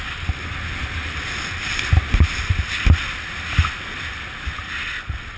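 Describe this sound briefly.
Powder snow rushing and hissing under a rider descending a steep slope, with heavy thumps from turns and bumps.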